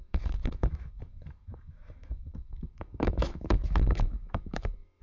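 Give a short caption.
Handling noise from a camera's built-in microphone: irregular bumps, knocks and rubbing as the camera is moved about.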